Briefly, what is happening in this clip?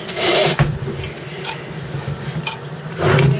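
A gum packet and its paper-and-foil wrappers being handled: light crinkling and small clicks.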